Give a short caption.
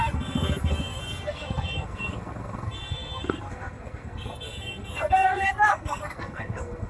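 Many motorcycle engines running at low speed in a slow procession.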